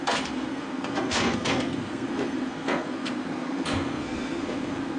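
Metal-and-plastic knocks and clatters as a washing machine's control console panel is handled and tipped up on the top of the cabinet, about five sharp knocks in all. A steady fan hum runs underneath.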